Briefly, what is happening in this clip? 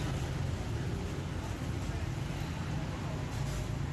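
Steady low background rumble.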